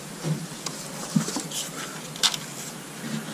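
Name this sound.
ratchet wrench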